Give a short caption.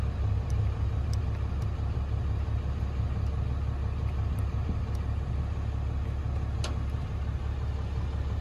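6.7 Cummins turbo-diesel of a 2011 Ram 3500 idling, a steady low rumble.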